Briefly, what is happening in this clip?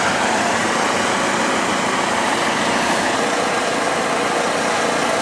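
Engine of a Ural truck-mounted crane running steadily at a constant speed while the crane works.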